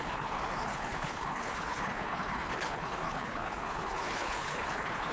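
Steam locomotive approaching along the line, heard as a steady low rumble with no distinct exhaust beat.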